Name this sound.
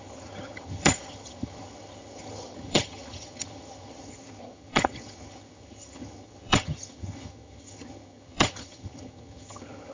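sledgehammer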